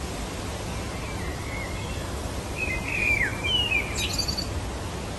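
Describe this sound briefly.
A small bird calling over a steady low background hiss.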